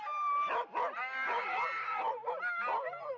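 Several harnessed Siberian huskies yipping, whining and howling over one another, with sharp barks now and then: sled dogs excited and eager to run at a race start.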